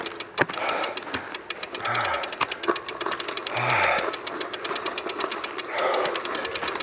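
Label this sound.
heavy breathing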